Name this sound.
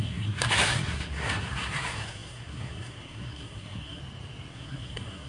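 ambience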